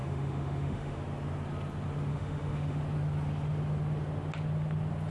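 Steady, low idling-engine hum, with one sharp click about three-quarters of the way through.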